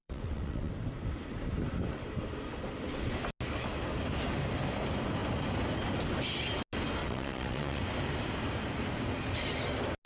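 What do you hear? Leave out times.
KiwiRail train rolling past with a steady rumble.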